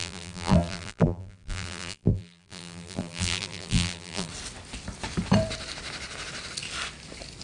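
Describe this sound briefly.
Chicken pieces being coated by hand, lifted from wet batter and pressed into a bowl of flour: soft rustling and scuffing broken by irregular thumps and knocks.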